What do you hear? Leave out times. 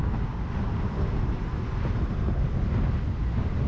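Steady wind rush on the camera microphone and low traffic rumble while riding a bicycle in car traffic across a steel bridge.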